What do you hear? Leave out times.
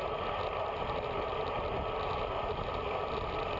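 Steady wind rush on a road bike's bar-mounted action camera, with tyre rumble on the road, at riding speed in a group ride. The sound is loud and unchanging throughout.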